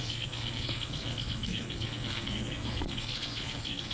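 Birds chirping and twittering without pause over a steady low outdoor rumble, with two short knocks, one about three seconds in and one just before the end.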